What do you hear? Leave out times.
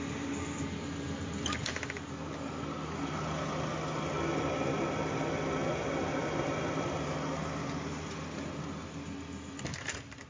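Chinese diesel air heater running: a steady whirring blower and burner noise over a low hum.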